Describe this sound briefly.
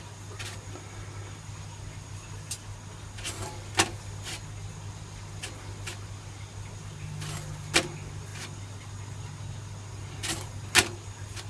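Poppadom toasting over a lit high-output gas wok burner: a steady low hum runs under about a dozen scattered sharp crackles as the poppadom crisps and chars, four of them louder than the rest.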